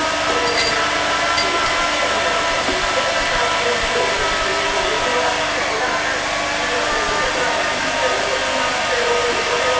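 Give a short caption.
Milling machine running.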